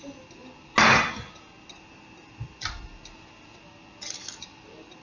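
Metal pail banging once, loud and sharp, about a second in, the clang dying away quickly, followed by a few faint knocks and rustles.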